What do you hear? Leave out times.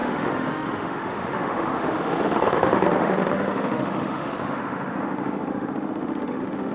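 A line of motorcycles riding past one after another, the engine noise swelling and fading as each bike goes by, with a group of cruisers among them.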